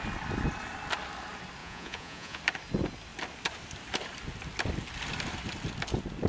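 Large plastic floor-protection panels knocking and clattering irregularly as they are handled, set down on asphalt and fitted together, over a steady rumble of wind on the microphone.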